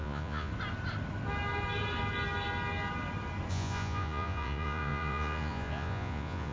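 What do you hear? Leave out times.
Steady street traffic rumble, with a vehicle horn sounding two long blasts.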